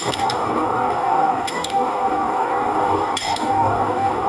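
A metal spoon mixing a wet salad in a ceramic bowl, clinking against the bowl four times about a second and a half apart, over a steady background hum.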